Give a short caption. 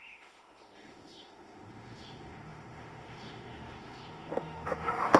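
Open-air ambience.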